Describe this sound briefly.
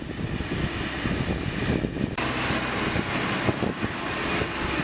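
Massey Ferguson 385 tractor's four-cylinder diesel engine running under load while dragging a land leveller through loose soil.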